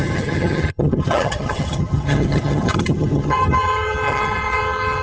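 Car horn sounding in long held blasts, starting a little past halfway and briefly broken once, honking at someone blocking the lane to clear the way. Before it there is a stretch of steady noise.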